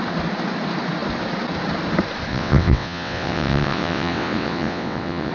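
Hot spring water rushing steadily down a rocky stone channel, with a few sharp knocks a little past the middle, the loudest about three seconds in.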